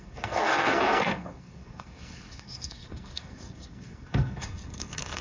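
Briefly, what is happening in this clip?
Small plastic toys handled on a tabletop: a toy ice cream cart pushed across the surface in several rubbing, scraping stretches, with scattered clicks and taps as plastic figures are set down.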